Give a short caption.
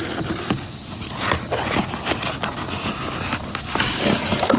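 Corrugated cardboard shipping box being opened by hand.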